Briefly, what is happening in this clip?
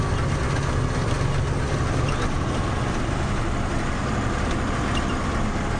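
Tata 3118 truck's diesel engine running steadily at cruising speed, with tyre and road noise, heard from inside the cab.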